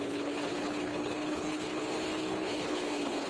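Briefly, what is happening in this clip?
Moto Morini 350 V-twin racing motorcycle under race load. Its engine note climbs as it accelerates and drops back as the throttle closes.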